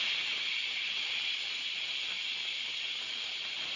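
Aluminium whistle-type pressure cooker blowing off steam through its weight valve: a loud, steady hiss with a high-pitched edge that eases slightly toward the end. The whistle is the sign that the cooker is at full pressure, and it is counted as one of the three whistles that cook the vegetables through.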